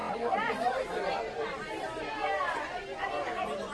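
Several teenagers' voices talking and chattering over one another at once.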